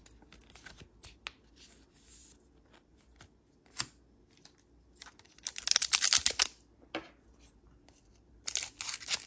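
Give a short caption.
Foil wrapper of a Pokémon booster pack being opened, in several short bursts of crinkling and tearing.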